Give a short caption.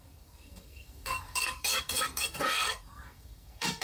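A metal spatula clinking and scraping against an aluminium cooking pot, in quick runs of sharp knocks.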